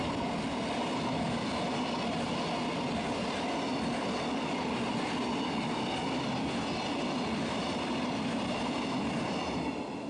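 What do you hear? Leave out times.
A freight train of oil tank wagons rolling past at speed: a steady, loud rush and rumble of steel wheels on rail.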